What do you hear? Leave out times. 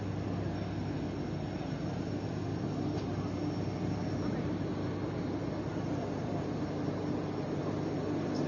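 Steady low hum of a ship's engines and machinery on an offshore vessel, with a constant rushing noise of wind across the open deck.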